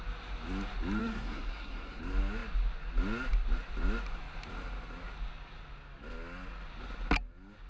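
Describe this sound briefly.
Dirt bike engine revving, its pitch rising and falling again and again as the throttle is worked, over a steady rush of wind on a helmet-mounted microphone.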